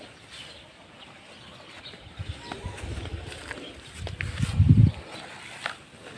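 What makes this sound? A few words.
bird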